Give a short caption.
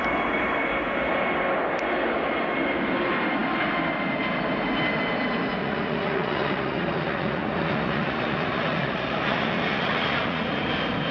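Airbus A380's four Rolls-Royce Trent 970 turbofans at climb-out power as the airliner passes overhead after takeoff.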